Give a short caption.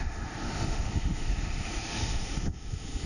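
Paramotor (powered paraglider) engine and propeller running at takeoff power, a steady droning tone.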